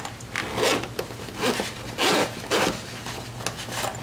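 Zipper of a small hard-shell headphone case being unzipped around the case in a series of short scratchy pulls.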